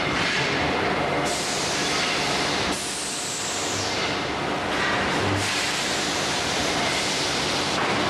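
Motorcycle wheel-rim roll forming machine running, its steel rollers turning and forming a rim, a loud steady industrial rumble and hiss that changes level abruptly a few times.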